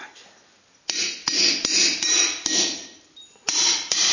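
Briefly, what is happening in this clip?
Hand-hammer blows on a round hole punch driving through a red-hot bar on a bolster plate over an anvil, each blow ringing.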